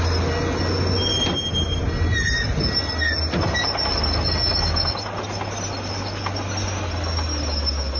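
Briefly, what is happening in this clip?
Diesel engines of heavy earthmoving machinery, a bulldozer working with a dump truck, running steadily.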